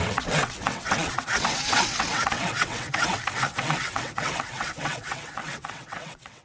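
A dense run of scraping, rubbing noise with many sharp clicks and knocks, fading away near the end.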